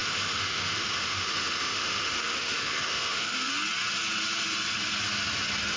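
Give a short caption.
Arctic Cat 800 triple snowmobile's three-cylinder two-stroke engine running while under way, its revs rising and falling several times.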